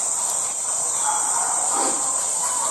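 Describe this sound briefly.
Insect chorus droning steadily at a high pitch, with faint irregular lower sounds scattered underneath.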